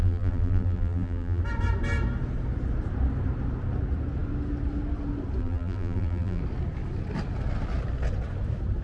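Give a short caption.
Busy city road traffic running steadily.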